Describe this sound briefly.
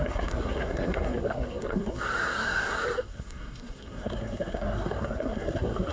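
A scuba diver breathing through a regulator underwater.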